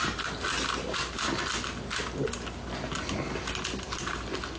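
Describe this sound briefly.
Plastic Rubik's cube being twisted by hand: irregular clicking of the layers turning, in quick runs with short pauses.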